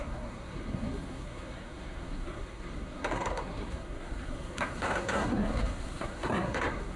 Marina Deportiva del Puerto de Alicante, Alicante, Spain - (21 BI) Boats creaking and crackling + RF interferences
Boats squeaking, creaking, and crackling with parts of interesting RF interferences.
binaural recording with Soundman OKM + Zoom H2n
sound posted by Katarzyna Trzeciak